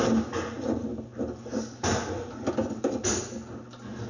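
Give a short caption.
Metal parts of a garbage disposal mount assembly clinking and knocking as the mounting plate with its screws is handled and fitted onto the sink strainer: irregular small knocks.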